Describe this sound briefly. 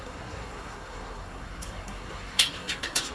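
Scattered sharp metal clicks and taps from steel air-conditioner wall brackets being adjusted and their bolts tightened, over a low rumble.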